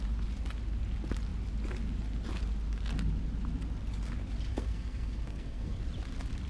river ships, Märkisches Ufer, Berlin, Germany - rain
Sonopoetic paths Berlin